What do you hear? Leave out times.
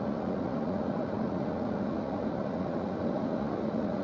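Inside an IGR Iwate Galaxy Railway electric train running: steady running noise with a hum.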